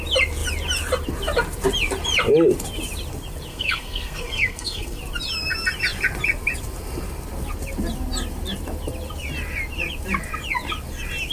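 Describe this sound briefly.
A flock of young chickens clucking and peeping, with many short, high calls throughout.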